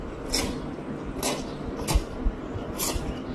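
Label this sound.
noodle slurping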